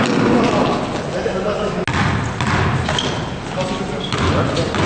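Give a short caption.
Basketball game sound on an indoor court: the ball bouncing on the floor in short sharp thuds, amid players' voices and calls.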